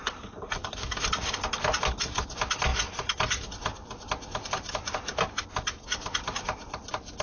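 Rapid, irregular clicking and scratching of the volume control potentiometer on a 1987 Philips AE2402/05 radio being worked back and forth after a squirt of contact cleaner, an attempt to free a resistor track thought to be dirty.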